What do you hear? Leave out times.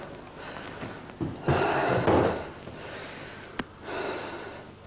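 A person breathing heavily, with gasping breaths.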